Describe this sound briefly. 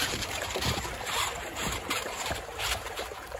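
Radio-controlled rock crawler driving over loose creek-bed stones: its small electric motor whirring in short, varying bursts while the tyres and chassis crunch and clatter on the rocks.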